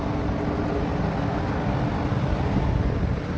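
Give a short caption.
Steady low drone of a tanker's engine and machinery running as the ship gets under way, a constant hum over a dense rumble.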